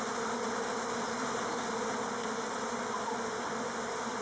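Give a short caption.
A cloud of Elgon Buckfast honey bees flying in front of their hive entrance, a steady, unbroken buzz. The beekeeper hopes it is orientation flight and not swarming.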